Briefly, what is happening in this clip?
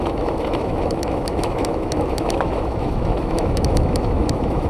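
Bicycle ridden at speed on asphalt: steady tyre rumble and wind noise, with many small scattered clicks and rattles from the bike.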